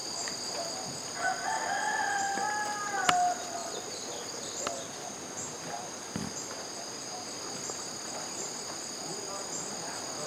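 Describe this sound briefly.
A steady, high, pulsing insect chorus.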